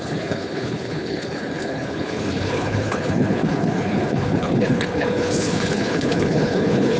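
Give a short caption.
Diesel locomotive running as it moves along the track: a steady drone with several held tones over a rough low noise.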